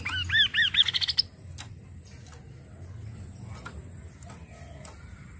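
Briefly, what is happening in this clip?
Chestnut-capped babbler (kaso-kaso) singing.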